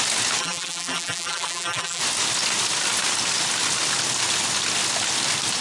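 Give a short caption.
Rain falling steadily on garden leaves and the ground, with many close drops striking.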